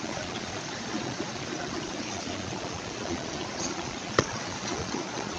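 Shallow mountain stream flowing over pebbles and stones, a steady rush of running water. A single short click about four seconds in.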